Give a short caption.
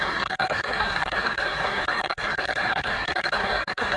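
A steady, even hiss with a faint whine in it that doesn't change, and no distinct knocks or voices.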